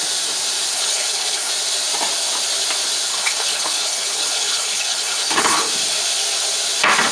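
Admiral top-loading washing machine filling: a steady hiss of water running into the drum, with two short knocks about five and a half and seven seconds in.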